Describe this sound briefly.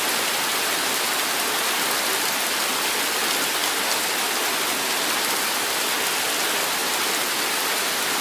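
Heavy tropical rain falling steadily: a dense, even hiss that holds without let-up.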